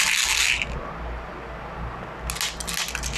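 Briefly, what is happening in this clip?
BBs being loaded into an airsoft gas blowback pistol's magazine.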